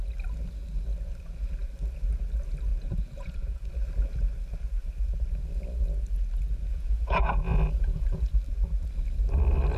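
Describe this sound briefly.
Underwater recording.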